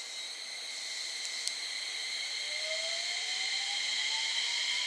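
JR West 227 series electric train's VVVF inverter and traction motors whining as it accelerates. Steady high tones sound throughout, and from about two and a half seconds in a single tone rises steadily in pitch. The whole sound grows louder.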